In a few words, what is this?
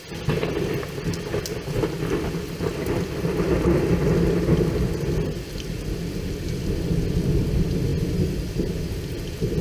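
thunder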